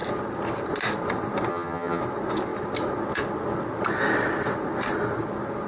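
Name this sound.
plastic parts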